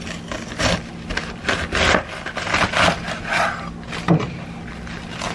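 Kitchen knife cutting a head of cabbage on a cutting board: crisp crunching slices and a few sharp knocks of the blade on the board, the loudest a little past one and a half seconds in.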